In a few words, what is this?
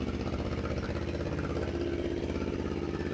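motorcycle engine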